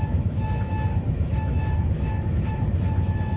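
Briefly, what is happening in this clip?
AGE-30 diesel locomotive running at about 100 km/h, heard from its cab: a steady low rumble.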